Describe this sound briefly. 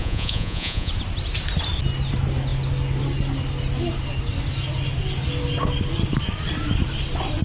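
Small birds chirping on and off.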